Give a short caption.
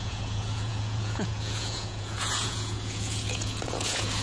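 Pickup truck engine idling with a steady low hum, under the rustle and knock of a bundle of wire and extension cords being handled.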